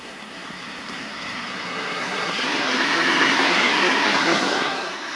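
Vintage car driving past: its engine and tyre noise swell as it approaches, are loudest about three and a half seconds in, then fade as it moves away.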